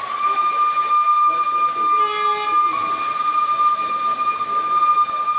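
Steam locomotive whistle blowing one long, steady high note over a hiss of steam, with a second, lower tone sounding briefly about two seconds in.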